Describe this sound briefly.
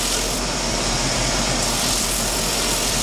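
A cobbler's shoe finishing machine running steadily: a constant whirring hiss with a low hum underneath.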